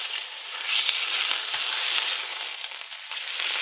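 Ribeye steak sizzling in bison tallow in a smoking-hot carbon steel pan as it is slid around with steel tongs. The sizzle swells about a second in, eases briefly past the three-second mark and rises again, with a few light clicks from the tongs.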